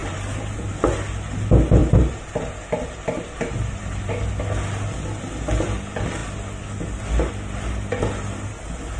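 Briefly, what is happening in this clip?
Wooden spoon stirring and scraping cubed pumpkin in a stainless steel saucepan.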